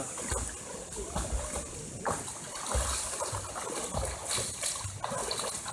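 A person swimming in a river, faint splashing of their strokes in the water, with occasional low bumps on the microphone.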